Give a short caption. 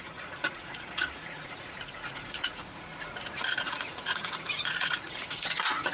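Particleboard panels of an IKEA Malm chest of drawers being fitted together by hand, with a screwdriver in use.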